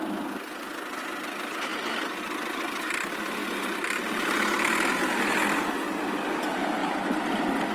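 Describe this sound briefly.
Plastic toy truck's hard wheels and loose plastic parts rattling and rumbling continuously as it is dragged across a tiled floor on a string.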